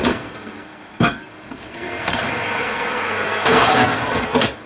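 Metal wire oven rack and baking dishes being handled in an oven: a few sharp knocks and clicks in the first second and a half, then a longer, louder rattle about four seconds in and one more click.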